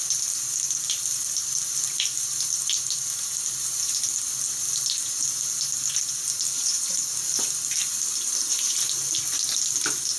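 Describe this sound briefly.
Tap water running steadily from a mixer faucet into a ceramic washbasin, the stream splashing onto charred debris and draining away.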